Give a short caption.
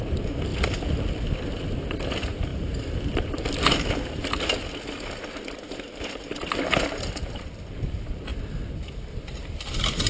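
Mountain bike rolling fast over a dirt forest trail: steady low wind rumble on the bike-mounted camera microphone with tyre noise on the dirt, and scattered sharp rattles and clicks from the bike over bumps.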